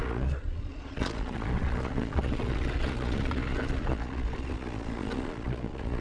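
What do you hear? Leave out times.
Wind rushing over the microphone, mixed with the rumble and rattle of a mountain bike riding fast down a dirt trail, with the odd knock over bumps.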